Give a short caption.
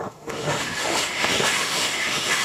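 Hand-cranked ice auger boring into lake ice, its blades scraping and crunching through the ice as the handle turns.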